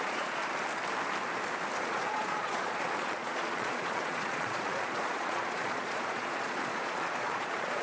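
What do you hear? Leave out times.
Large audience applauding steadily at the close of a speech, a standing ovation of many hands clapping at once.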